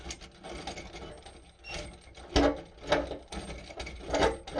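Mixer-tap fittings and hardware clicking and clinking as they are handled and fitted together: a series of separate sharp clicks, the loudest four in the second half.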